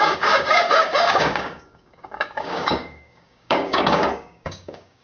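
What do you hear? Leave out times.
Hand woodworking.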